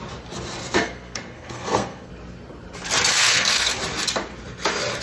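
Small objects being handled on a worktable: a few light knocks and a longer scraping rustle about halfway through.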